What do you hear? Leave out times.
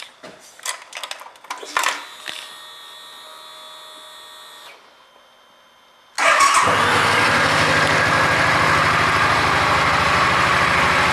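A few clicks.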